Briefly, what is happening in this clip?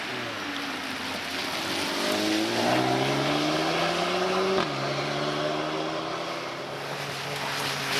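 Rally cars accelerating hard one after another, each engine revving up and dropping back with every gear change, the sound swelling and fading as one car goes and the next arrives.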